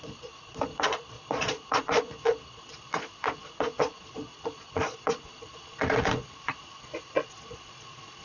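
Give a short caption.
A spatula scraping and tapping against a non-stick frying pan as chopped onion is stirred, in a run of short irregular clicks and scrapes.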